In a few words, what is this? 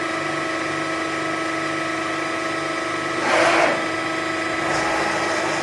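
press brake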